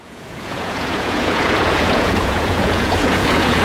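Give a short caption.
Ocean surf washing onto a beach.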